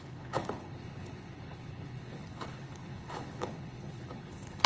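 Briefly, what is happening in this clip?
Scottish Fold cat biting and tearing at corrugated cardboard: irregular crunches and small rips.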